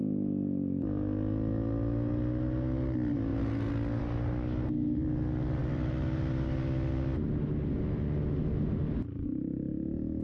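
Dirt bike engine running at speed. Its steady note shifts abruptly in pitch a few times, and the revs rise near the end.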